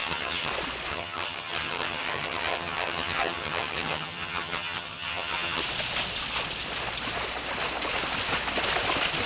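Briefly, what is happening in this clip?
Several horses wading through a shallow, rocky stream.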